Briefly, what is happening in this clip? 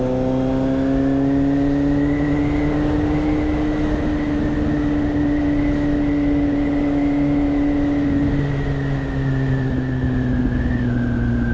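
Motorcycle engine on the move with wind rush over the microphone.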